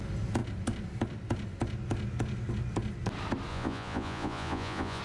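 Meat cleaver chopping roast duck through the bone on a round chopping block: a steady run of sharp chops, about three a second.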